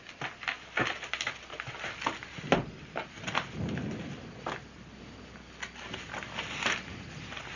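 Irregular clicks, knocks and rustling of a soldier moving about and handling his rifle and a field telephone handset, with one sharper knock about two and a half seconds in.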